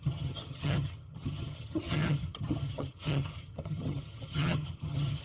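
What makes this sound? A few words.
kneading vegetables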